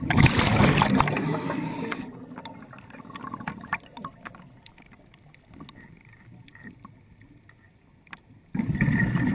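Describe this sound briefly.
Muffled water noise heard through an underwater camera housing.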